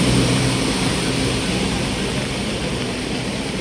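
Steady rushing noise of fast-flowing floodwater on a street, with the low hum of idling vehicle engines that fades over the first second or so.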